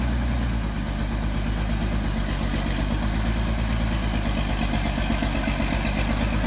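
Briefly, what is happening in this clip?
Engine of a homemade wood-hauling truck running steadily, its low note shifting slightly a couple of times.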